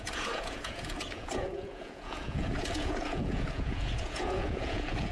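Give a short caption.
Mountain bike ridden over a rough trail, recorded from on board: wind rumbling on the microphone, tyre noise and the frequent rattles and clicks of the bike over bumps.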